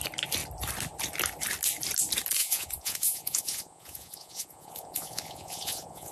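Glossy yellow slime squeezed and stretched by hand, giving a quick run of sharp crackles and pops. They are packed tightly and loudest in the first four seconds, with a few scattered ones later.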